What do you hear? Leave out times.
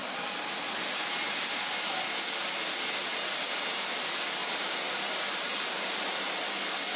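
Biesse Rover B CNC router running.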